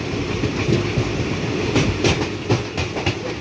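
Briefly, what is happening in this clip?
Moving train heard from a coach window: steady rumble of wheels on track, with irregular clatter as the wheels pass over rail joints.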